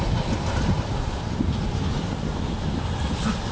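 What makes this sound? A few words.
freight train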